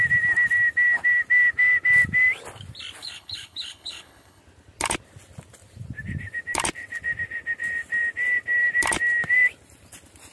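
A bird trilling on one high, steady pitch for about three seconds, then again for about three and a half seconds later. Three sharp clicks fall in between and during the second trill.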